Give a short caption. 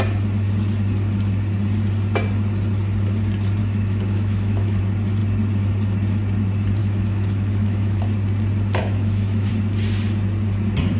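Tomato sauce sizzling in a stainless steel frying pan on a gas burner, with scattered crackles and a wooden spoon now and then scraping and knocking against the pan, over a steady low hum.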